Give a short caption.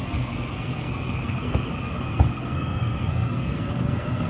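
Taiwan Railways EMU800 electric multiple unit pulling out and gathering speed.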